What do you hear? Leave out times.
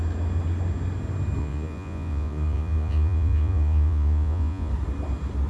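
Low steady rumble of aquarium equipment, with a faint high whine above it and a couple of faint ticks.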